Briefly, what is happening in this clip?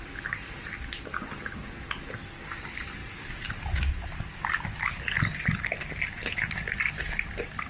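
Staffordshire bull terrier chewing and gnawing.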